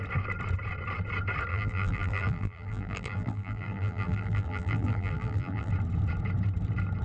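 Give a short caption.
Mountain bike riding muddy, snowy single track, picked up by a GoPro camera: a steady low rumble of wind and tyre noise with frequent clicks and rattles from the bike over the rough trail.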